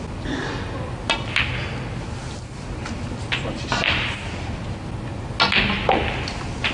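Snooker balls clacking: a few isolated sharp clicks, then about two-thirds through a quick run of three clicks as a shot is played, the cue tip striking the cue ball and ball hitting ball.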